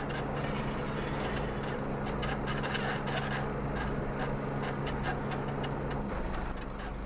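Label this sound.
boat engine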